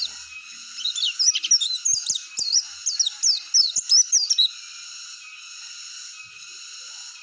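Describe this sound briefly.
White-eye (pleci) singing: three long runs of rapid, high twittering chirps.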